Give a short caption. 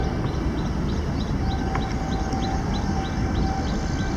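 The horn of the approaching Vande Bharat Express sounds from a distance, a steady tone in long blasts with short gaps.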